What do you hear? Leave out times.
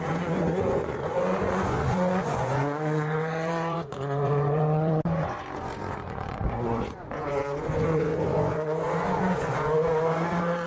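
Rally cars passing one after another, their engines revving hard and shifting up and down through the gears, with steep rising revs as a car accelerates away. The sound breaks off abruptly at edits between passes.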